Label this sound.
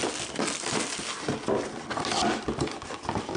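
plastic wrap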